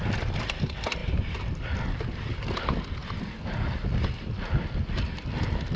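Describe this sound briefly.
Mountain bike ridden hard over dirt singletrack: tyres rolling on dirt, with the chain and frame rattling and knocking over bumps and roots, and wind on the microphone.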